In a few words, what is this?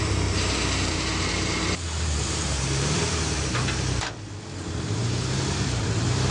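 truck engine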